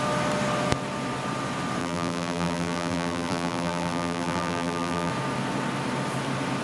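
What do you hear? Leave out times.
Steady industrial hum of a glass tempering furnace line running: a continuous fan-like noise with a low drone and several steady whining tones.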